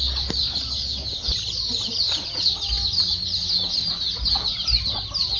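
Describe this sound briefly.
A flock of chickens clucking as they feed, over constant high chirping.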